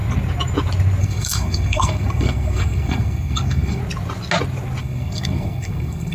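A person chewing and biting food close to the microphone, with many small irregular mouth clicks and a sharp click about four and a half seconds in, over a low steady hum.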